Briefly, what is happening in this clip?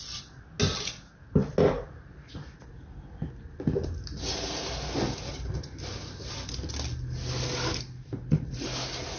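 Thin aluminium foil tray crinkling and crackling as hands handle its edges, in several stretches.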